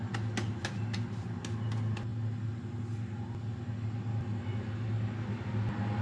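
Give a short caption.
Paper towels being pressed and patted against raw duck breasts to dry them, heard as three short runs of quick, sharp taps and rustles, over a steady low hum.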